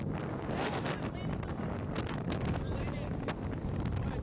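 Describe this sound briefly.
Strong wind buffeting a phone's microphone: a loud, continuous low rumble with frequent crackles as the gusts hit.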